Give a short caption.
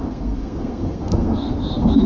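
Thunder rumbling low under steady rain, with a few sharp crackles from a wood fire. An insect chirps now and then in short trains of quick, evenly spaced pulses.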